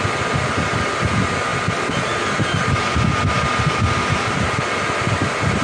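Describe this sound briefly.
Steady hum of a room fan, with scattered soft low thumps at irregular intervals.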